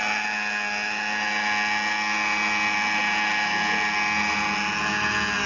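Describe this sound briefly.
The two-stroke O.S. MAX-46FX-H glow engine of a HIROBO Lama SA-315B scale RC helicopter runs steadily in flight with its rotors turning, its pitch dipping and rising a few times.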